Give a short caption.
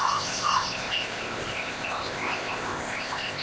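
Woodland ambience.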